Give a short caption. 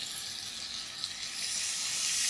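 Chicken and vegetable shashlik skewers sizzling in hot oil in a frying pan.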